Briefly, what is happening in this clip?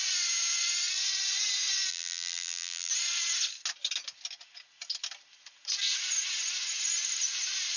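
Angle grinder with a wire wheel brushing rust off a steel ball-peen hammer head: a steady high whine whose pitch wavers as the wheel is pressed on and eased off.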